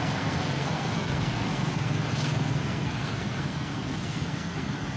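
Steady low hum of motor traffic under a constant background hiss.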